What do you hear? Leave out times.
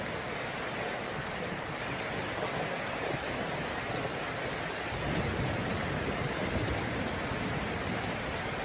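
Heavy rain falling steadily.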